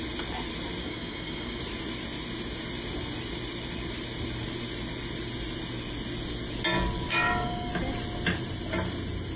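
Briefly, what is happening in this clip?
Onions and sliced conch meat sizzling in oil in a stainless steel pan, stirred with a wooden spatula.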